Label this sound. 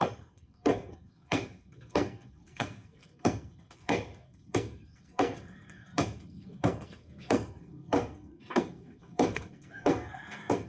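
wood chopping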